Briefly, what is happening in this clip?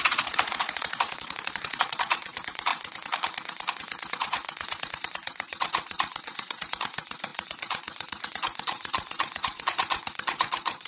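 Model single-cylinder, air-cooled open-crank four-stroke engine of 24 mm bore and stroke running steadily, with a fast, even clatter of firing beats and valve gear.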